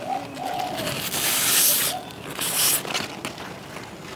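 A knife blade scraping the spines off the skin of a crystal apple cucumber: two scraping strokes, a longer one starting about a second in and a shorter one near the three-second mark.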